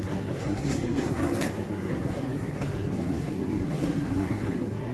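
Steady low mechanical hum of a supermarket's machinery, with a few level tones in it and occasional faint clicks.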